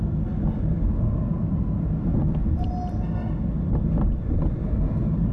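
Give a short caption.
City street traffic: vehicle engines and road noise running steadily.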